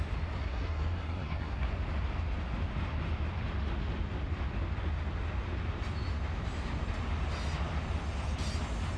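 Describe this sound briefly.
Train passing close by: a steady, heavy rumble of railcars rolling on the rails, with scattered wheel clicks.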